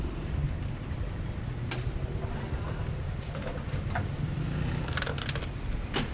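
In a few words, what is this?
motorcycle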